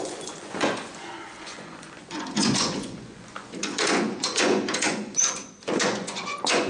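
A key being turned in an apartment door lock and the door handle worked: a series of metallic clicks and rattles, sparse at first and coming thick and fast in the second half. The lock turns normally; it is not broken.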